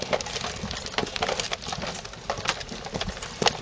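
Footsteps of a group walking on an asphalt road: many irregular, overlapping boot steps.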